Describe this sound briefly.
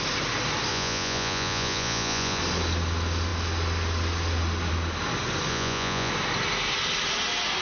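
Fiber laser cutting machine cutting rows of holes in carbon steel sheet: a steady hiss of assist gas from the cutting head.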